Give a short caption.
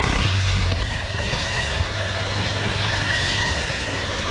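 Homemade three-wheeler's 150cc single-cylinder motorcycle engine running under load off-road.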